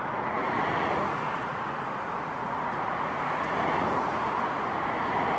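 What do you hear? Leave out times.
Emirates Airbus A380's four jet engines running at taxi power, heard from across the airfield as a steady rushing sound that swells and fades a few times.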